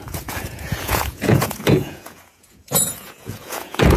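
Footsteps through grass with faint rustling and a few soft knocks.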